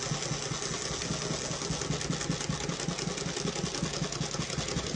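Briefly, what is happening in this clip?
Vintage Cornely L chainstitch embroidery machine running, with a rapid, even mechanical clatter of stitching as it sews thick fuzzy yarn down in loops with a wrapping thread.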